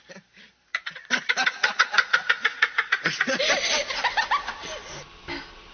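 A person laughing hard in a quick run of short ha-ha pulses, trailing off into a few drawn-out voiced sounds and fading out.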